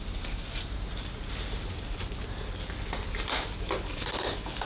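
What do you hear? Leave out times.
Gloves being pulled onto the hands.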